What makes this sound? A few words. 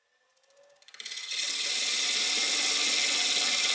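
wood lathe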